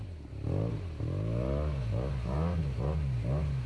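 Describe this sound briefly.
Close ATV engine revving up and down over and over.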